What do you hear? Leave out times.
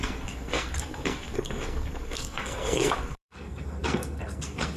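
Close-up eating sounds from two people: chewing and lip smacks on braised pork ribs and potatoes, with short clicks of spoons and chopsticks against the dishes.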